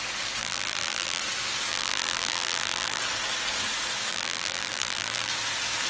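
Chopped sarmaşık shoots sizzling steadily in oil in a frying pan, with a faint low hum underneath.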